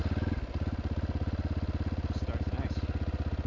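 GPX FSE300R motorcycle engine starting up on an ARacer Mini5 ECU. It catches within a fraction of a second and settles straight into a steady, evenly pulsing idle, a clean start with no stumbling.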